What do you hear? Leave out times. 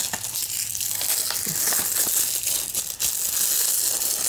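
Plastic wrapping crinkling and crackling as it is pulled off a DVD case, with clicks of the plastic case being handled.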